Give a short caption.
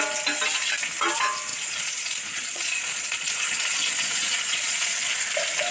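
Sliced onions dropping into hot oil in a kadai and sizzling as they fry, with a steel spoon clinking and scraping against the pan while they are stirred.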